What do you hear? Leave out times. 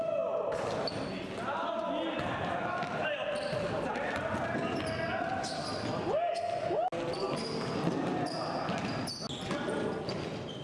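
Live indoor basketball play: a basketball bouncing on the gym floor amid players' shouts and calls, echoing in a large hall.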